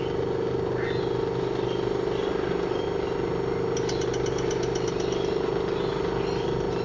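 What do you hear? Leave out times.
Small metal lathe running steadily with a constant motor hum while its tool turns a cast-iron cylinder cover held in a three-jaw chuck. A few brief, high, rapidly pulsing bursts come and go over the hum.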